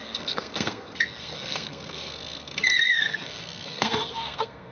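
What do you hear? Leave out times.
BMX bike tyres rolling on a concrete skatepark bowl.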